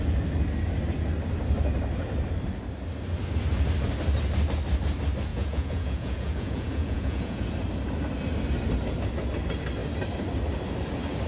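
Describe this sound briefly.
CSX eastbound manifest freight train passing, its mixed freight cars rolling by steadily on steel wheels over the rails.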